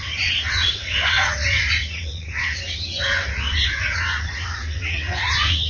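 Several birds chirping and calling faintly, many short calls overlapping one another.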